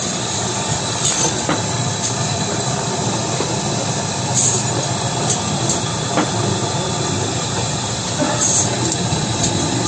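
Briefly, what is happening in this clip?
Steady rumble and hiss of running workshop machinery.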